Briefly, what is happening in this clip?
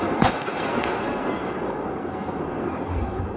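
Fireworks bursting overhead.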